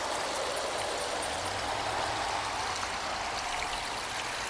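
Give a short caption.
Small creek trickling steadily over rocks.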